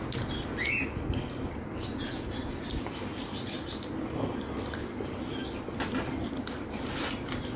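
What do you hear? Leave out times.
Close-up eating sounds: chewing luchi (puffed fried bread) and aloo dum, with many small mouth clicks and crackles as pieces of the bread are torn by hand.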